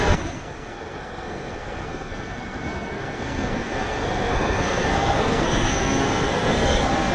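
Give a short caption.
Radio-controlled model aircraft in flight heard from its on-board camera: steady motor and rushing air noise with faint high whines.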